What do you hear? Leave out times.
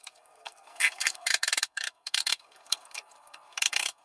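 Hand tools working over a cured epoxy slab.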